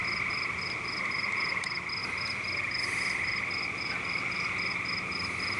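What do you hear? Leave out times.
Night chorus of calling animals outdoors.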